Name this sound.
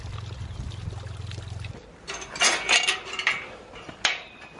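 stream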